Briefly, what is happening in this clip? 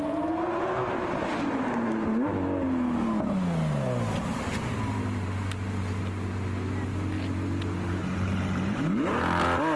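Lamborghini Aventador V12 engines accelerating away.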